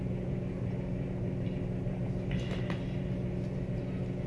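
A steady low mechanical hum, with a few faint clicks and rustles about two and a half to three seconds in from a plastic water bottle being drunk from and handled.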